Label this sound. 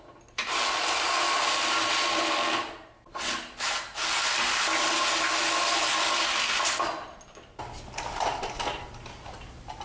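power drill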